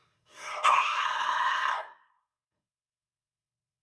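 A girl screams once, loudly, for about a second and a half. It then cuts off to dead silence.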